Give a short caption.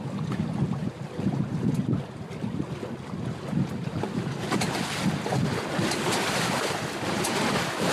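Wind buffeting the microphone over the rush of water along the hulls of a catamaran under sail.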